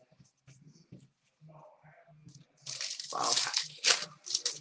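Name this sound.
card pack wrapper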